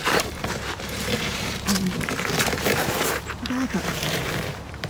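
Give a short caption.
Crackling, crinkling rustles and irregular clicks of close handling and movement noise.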